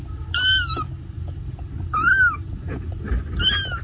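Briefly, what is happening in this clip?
Very young Maine Coon kittens meowing: many short, high mews that rise and fall in pitch.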